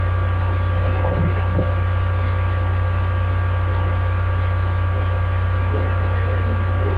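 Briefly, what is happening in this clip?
Steady low electrical mains hum with a few faint thin high tones over it, picked up through a webcam microphone.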